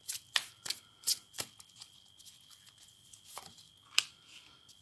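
A deck of tarot cards being shuffled by hand: a run of short card slaps about three a second for the first second and a half. This is followed by a few sparse taps, the sharpest about four seconds in as a card is laid down on a woven mat.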